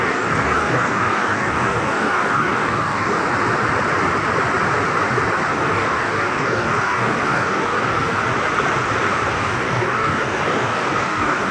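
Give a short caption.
River rapids rushing over rocks: white water flowing in a steady, unbroken rush.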